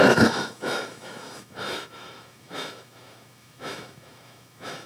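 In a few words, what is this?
human breathing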